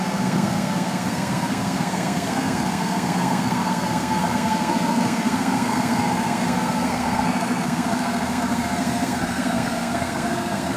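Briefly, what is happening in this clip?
A small workboat's engine running steadily as it pushes out against the incoming tidal current. It grows slowly quieter as the boat moves off up the channel.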